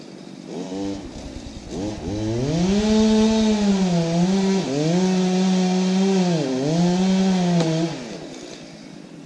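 Chainsaw engine revving up about two seconds in, after a short blip, and held at high revs while cutting a large maple trunk. Its pitch dips twice under load before it drops back down just after eight seconds. This is the felling cut: the tree begins to lean moments later.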